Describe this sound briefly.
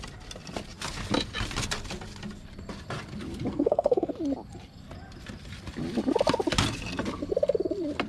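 Domestic pigeons cooing.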